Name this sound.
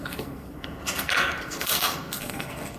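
footsteps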